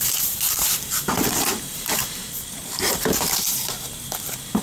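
Plastic blister packs on card backing being handled and shuffled against each other: irregular crinkles and light clicks of plastic.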